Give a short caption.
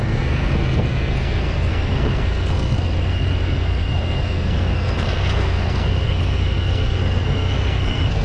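Side-by-side UTV engine running steadily under way, heard from aboard the machine: a constant low drone with a faint steady high whine.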